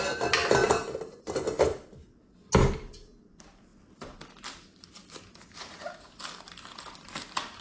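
Clattering at a stand mixer's stainless-steel bowl, then a single heavy thunk about two and a half seconds in as the mixer's tilting head comes down onto the base. Lighter knocks and rustling on the countertop follow.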